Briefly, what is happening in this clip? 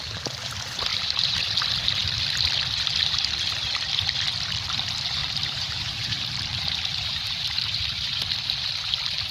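Muddy stream water rushing and splashing over rocks in a small cascade, a steady hiss of flowing water.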